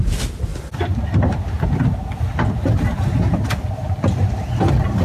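Irregular knocks and thumps over a low rumble: large cardboard shipping boxes being handled and wheeled on a hand truck.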